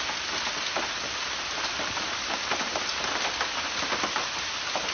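Steady rain falling on and around a metal-roofed porch, heard from underneath, with scattered louder drops through it.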